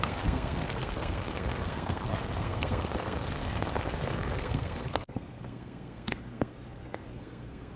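Tomato-sauce stew bubbling and sizzling in a skillet on a grill over a wood fire: a steady crackle of many small pops. It cuts off abruptly about five seconds in, leaving a much quieter background with a few faint clicks.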